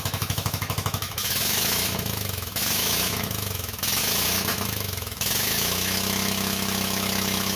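Kohler Courage 20 hp single-cylinder engine running on its newly fitted replacement carburetor. It idles with a fast, even putter, then from about one and a half seconds in is revved up and down several times. Near the end it is held at a steady higher speed.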